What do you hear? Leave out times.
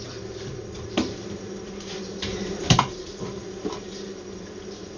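A honeybee colony buzzing steadily, broken by sharp knocks and clatters of honeycomb and wooden frames being handled.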